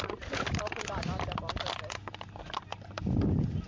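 Indistinct conversation among several people, with scattered short clicks and knocks, and a louder voice near the end.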